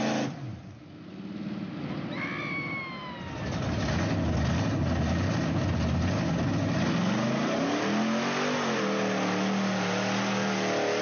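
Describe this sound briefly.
Lifted Chevrolet pickup engines revving hard in deep mud, the pitch rising and falling again and again as the throttle is worked.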